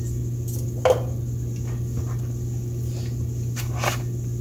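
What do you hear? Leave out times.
Metal spoon knocking and scraping against a plastic ice cream tub and a blender cup while ice cream is scooped in.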